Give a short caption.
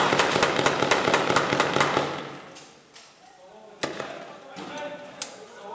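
Small-arms gunfire in a firefight.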